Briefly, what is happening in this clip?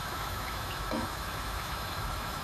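Samosas deep-frying in hot oil in a wok: a steady sizzling hiss, with a few light taps of a metal slotted spoon as they are turned.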